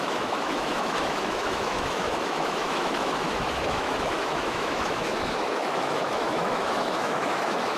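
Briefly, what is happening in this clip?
Shallow river riffle rushing steadily.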